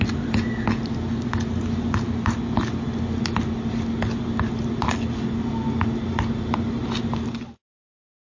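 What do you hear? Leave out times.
A spoon stirring thick yogurt mixture in a bowl: wet squishing with irregular sharp clicks of the spoon against the bowl, over a steady low hum.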